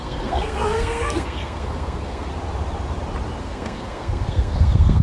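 A dog gives a short whine about half a second in, its pitch bending up and down. A low rumbling builds near the end and becomes the loudest sound.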